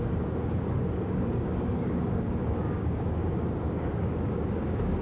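Steady low rumble of cabin noise inside an Airbus A321 airliner, heard from a passenger seat.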